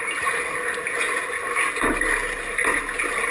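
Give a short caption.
Pool water lapping and splashing against a kayak hull and a foam paddle float at the waterline: a steady wash of moving water broken by several sharp slaps.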